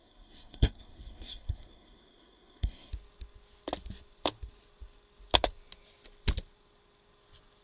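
Irregular clicks and taps of a laptop's keys and buttons being pressed, about half a dozen sharper ones among softer taps, over a faint steady hum.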